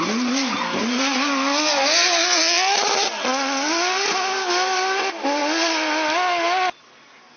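Porsche 997 GT3 rally car's flat-six engine pulling hard at high revs, its pitch rising and falling with brief dips about three and five seconds in. The sound cuts off suddenly about six and a half seconds in.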